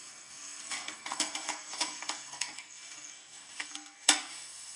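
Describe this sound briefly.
Brass burner cap of a Valor paraffin heater being worked loose and lifted off its metal fuel tank: metal scraping and clinking.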